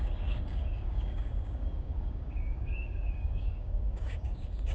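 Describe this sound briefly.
Outdoor ambience: a steady, fluctuating low rumble.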